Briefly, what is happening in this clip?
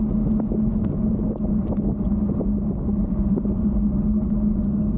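Steady rumble of wind and riding noise on a bike-mounted camera's microphone, with a constant low hum under it that holds one pitch throughout.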